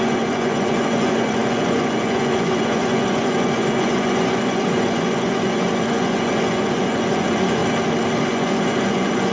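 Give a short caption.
Milling machine running a milling cutter through the cast housing of a mower conditioner gearbox, machining out the broken bearing support down to a flat bottom. It makes a steady cutting noise over a constant hum.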